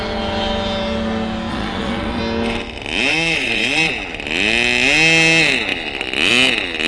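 Model aircraft engine running at a steady pitch, then from about two and a half seconds in its throttle is blipped again and again, the pitch rising and falling about five times.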